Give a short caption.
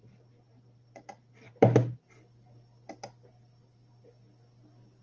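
Computer mouse clicking: single clicks and two quick double-clicks, over a faint steady low hum.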